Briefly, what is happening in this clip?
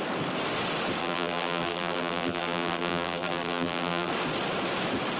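Heavy cloudburst rain pounding steadily on a car's roof and windscreen, heard from inside the car.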